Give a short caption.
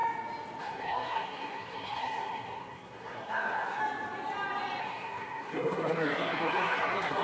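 Voices in a large, echoing hall: long, drawn-out, high-pitched calls or shouts.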